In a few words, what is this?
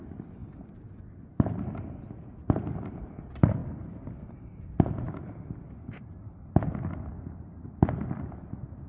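bangs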